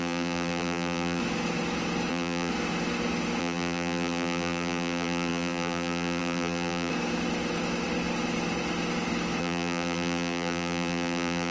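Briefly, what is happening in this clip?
CNC milling machine spindle running steadily as it turns a bar workpiece for lathe-style machining: an even machine hum with several fixed tones that does not change.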